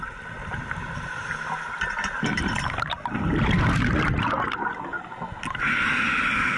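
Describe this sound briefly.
Scuba breathing through a regulator underwater.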